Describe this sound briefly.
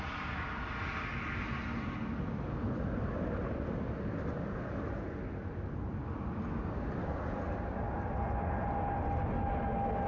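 Jet engines of an American Airlines Boeing 787-8 running with a steady deep rumble.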